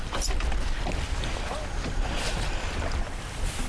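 Wind buffeting the camera microphone: a loud, steady, uneven low rumble, with a few light clicks about half a second in.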